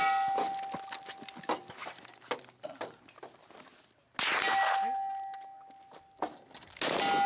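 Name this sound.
steel target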